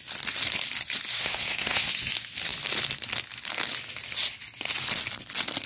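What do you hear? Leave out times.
Clear plastic packaging bag being handled, crinkling with many small irregular crackles.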